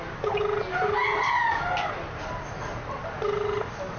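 A rooster crows about a second in, over a phone ringback tone: a low steady tone sounding in short double rings while the call waits to be answered.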